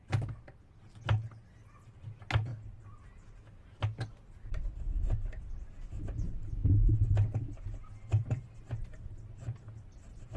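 Steel chisel working hardwood by hand: four sharp knocks in the first four seconds, then a few seconds of dense scraping and crackling as the chisel is pushed and levered through the wood fibres, with scattered clicks toward the end.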